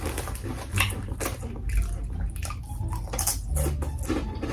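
Crunching and chewing white cheddar Cheez-It crackers, a run of faint, irregular crisp crunches.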